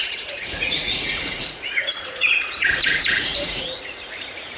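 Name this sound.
rake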